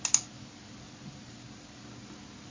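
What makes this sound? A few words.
computer mouse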